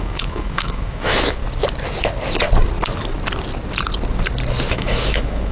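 Close-miked chewing of a mouthful of steamed chicken momo: soft, wet mouth smacks and clicks at irregular moments, with a few short hissy sounds between them.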